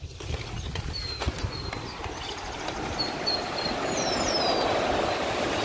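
Small waves washing onto a sandy beach, the surf hiss swelling to a peak about four seconds in and easing off, over a low rumble of wind on the microphone. Birds chirp a few times, with a couple of short descending calls partway through.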